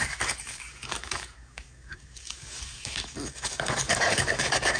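Paper dollar bills rustling and crinkling as they are handled and pushed by hand into a glass jar packed with cash, quiet and intermittent, with one sharp click about three seconds in and a busier stretch of rustling near the end.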